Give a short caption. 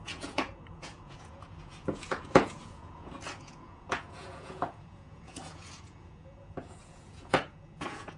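Light clicks and taps of KitKat wafer bars and pieces being set down on a hard tabletop.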